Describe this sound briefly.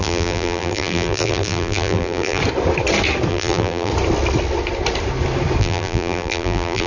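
Plastic model-kit parts being snipped from their runners with hobby side cutters.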